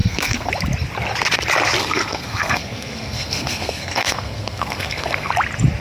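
Bare feet wading and sloshing through shallow muddy water, with a few sharp knocks or splashes, the loudest about four seconds in.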